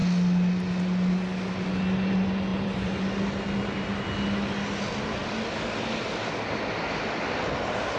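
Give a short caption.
Boeing 777-300ER's GE90 turbofan engines running during pushback.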